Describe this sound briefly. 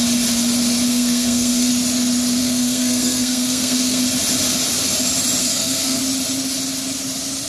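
Twin-turboprop transport aircraft running its engines with the propellers turning: a steady turbine and propeller drone.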